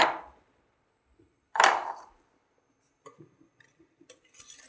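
A fine-mesh metal sieve shaken over a mixing bowl to sift cornstarch and flour onto egg batter. There are two short strokes of sifting about two seconds apart, then a few faint light clicks.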